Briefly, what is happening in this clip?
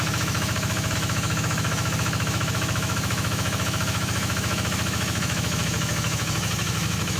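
Band sawmill running steadily, its drive making a low, even drone.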